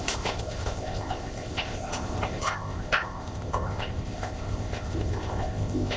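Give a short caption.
Crispy egg omelettes sizzling in oil on a large flat griddle, with a steady hiss. Two metal spatulas scrape and clink against the griddle at irregular moments, in short clusters.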